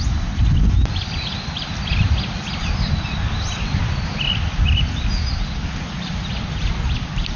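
Wind buffeting the microphone in uneven gusts, with birds calling in many short, high chirps, and a single click about half a second in.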